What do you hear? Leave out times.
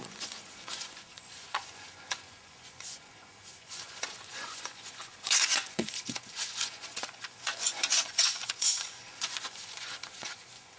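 A dozen or so sharp cracks at irregular intervals.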